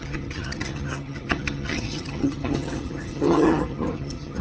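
Paper cards and a small envelope being handled: faint rustling and a few light ticks. A short voiced sound, a murmur or whine, comes about three and a half seconds in.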